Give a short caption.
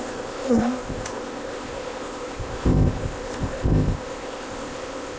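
Honeybees buzzing in numbers at a hive entrance: a steady hum, with frequent louder swells as single bees fly close past.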